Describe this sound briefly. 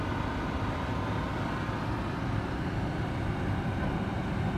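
Steady background rumble and hum of vehicles or machinery, with no distinct events.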